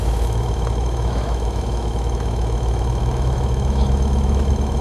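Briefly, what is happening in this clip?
Low, steady rumble inside a car's cabin.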